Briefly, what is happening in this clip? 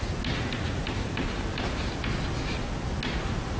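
Chalk writing on a chalkboard: a run of sharp, irregular taps as the chalk strikes the board, with faint scraping strokes between them.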